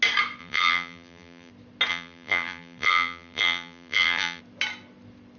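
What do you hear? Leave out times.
A serving spoon clinking and knocking against a glazed ceramic bowl and platter as diced beetroot is stirred and spooned out: a string of sharp separate clinks.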